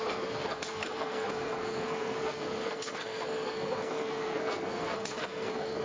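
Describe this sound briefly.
Veneer composer (core veneer builder) running.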